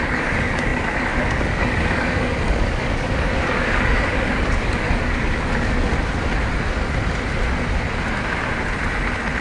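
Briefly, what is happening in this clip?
Mountain bike ridden down a dirt singletrack: steady tyre rumble on the dirt and wind buffeting the microphone, with a few sharp knocks and rattles from the bike over bumps.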